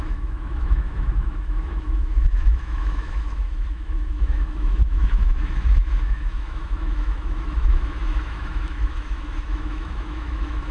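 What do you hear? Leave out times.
Steady, heavy wind buffeting on a boom-mounted camera's microphone, mixed with the rush of water under a windsurf board planing along.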